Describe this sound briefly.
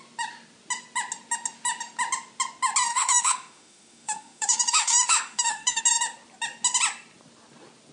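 Squeaker in a plush skunk dog toy squeaking again and again as an Akita puppy bites and chews it. The squeaks come in three bouts of quick squeaks, with short pauses between.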